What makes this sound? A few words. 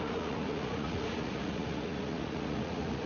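freight train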